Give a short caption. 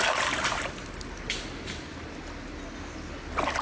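A small Japanese Chin dog wading through a shallow, stony river.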